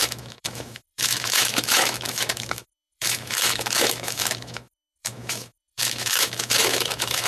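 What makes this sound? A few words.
card pack wrapper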